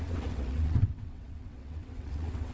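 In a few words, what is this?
rumble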